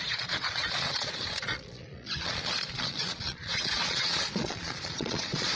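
Thin plastic bag crinkling and rustling as rubber beading strips are handled and pulled out of it, a dense crackle of small clicks that briefly lets up about one and a half seconds in.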